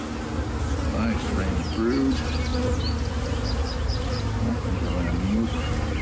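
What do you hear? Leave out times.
Honeybees buzzing in a steady hum over an open, working hive, broken by a few sharp knocks.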